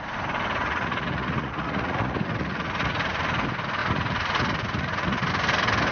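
15-inch-gauge steam locomotive hauling a train of coaches, its exhaust and running noise growing slowly louder as it approaches.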